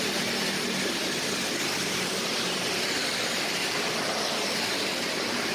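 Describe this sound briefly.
Road traffic on a city street: motorcycles and cars passing close by, their engines and tyres making a continuous noise.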